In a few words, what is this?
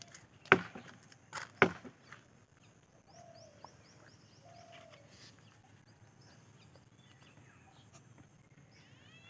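knocks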